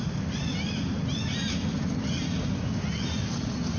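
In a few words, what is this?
animal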